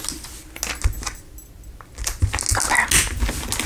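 Clear plastic sleeve pages of a ring-binder sticker album being handled and turned: a few soft clicks at first, then a busier run of rustling and clicking in the second half.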